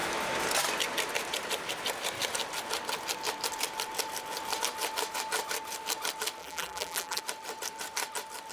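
Working model crusher, driven by its electric motor, crushing lumps of coal dropped into its hopper. A steady whine runs under rapid cracks and clicks, about five a second, that start about half a second in and grow fainter toward the end.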